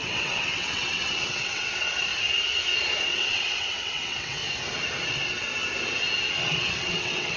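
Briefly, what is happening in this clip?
EGO cordless battery leaf blowers blowing water off a car's body: a steady rushing whine.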